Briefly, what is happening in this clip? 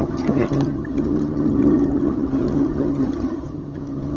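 Car engine and road noise heard from inside the cabin as the car drives slowly along a street, the engine note rising and falling as it pulls away and changes speed. A few short knocks and rattles sound through it.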